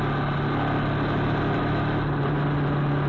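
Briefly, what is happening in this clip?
CFMoto 650MT motorcycle's parallel-twin engine running steadily while cruising, heard from a camera mounted on the bike, with a constant rush of wind and road noise. Its pitch steps slightly up and down a few times as the throttle changes.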